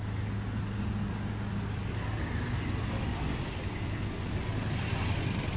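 Street traffic with a motor vehicle's engine running close by, a steady low hum.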